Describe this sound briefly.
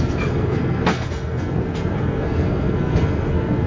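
Commercial kitchen extraction hood fan running with a steady, loud low hum, broken by a few short knocks of pans and utensils.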